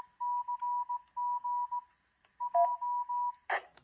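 Morse code played as a tone of about 1 kHz, short and long beeps in a steady keyed rhythm, from a Yaesu FTM-500D mobile ham radio. A short lower-pitched beep comes about three seconds in, and a couple of sharp clicks follow near the end.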